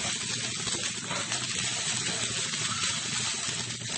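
Freshly grated coconut being roasted in a hot nonstick pan and stirred with a spatula: a soft, steady sizzle with light scraping.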